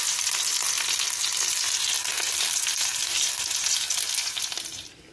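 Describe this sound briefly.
Chicken pieces frying in a pan.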